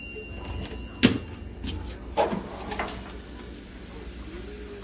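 Toaster oven door being opened: a sharp clack about a second in, then two softer clunks as the glass door swings down. A faint ring from the oven's timer fades out in the first second.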